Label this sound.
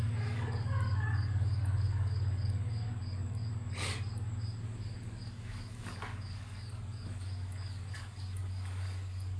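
cricket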